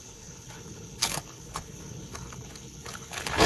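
A few light clicks and taps, then a louder crinkling rustle of a clear plastic zip-top bag being handled, about three seconds in. Under it runs a faint, steady, high insect drone.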